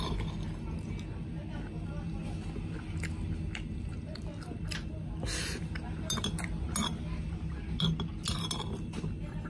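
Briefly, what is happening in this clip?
A person chewing grilled frog and rice close to the microphone.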